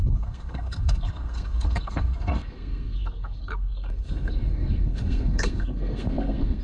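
Scattered small metal clicks and scrapes from a hand tap in a tap wrench being turned into the bolt holes of an aluminium oil pan, over a steady low rumble.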